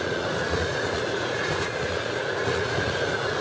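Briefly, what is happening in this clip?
EP1M electric locomotive and its passenger coaches passing at speed.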